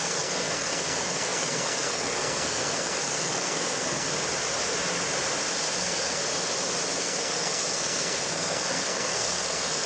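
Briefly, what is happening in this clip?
Eurocopter EC135 helicopter running on the ground with its turbines going and its rotor turning: a loud, steady high whine and rush of air that does not change.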